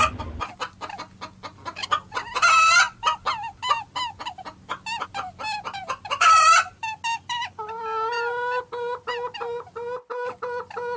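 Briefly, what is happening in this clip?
Chickens clucking in quick runs of calls.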